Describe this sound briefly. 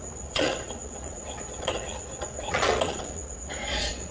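Pressure kerosene lantern (Petromax type) being pumped by hand to pressurize its fuel tank: about five irregular strokes, some sharp clicks and some short whooshes.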